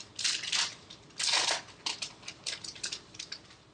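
Foil trading-card pack wrapper crinkling and rustling in several short bursts, then lighter scattered clicks of cards being handled.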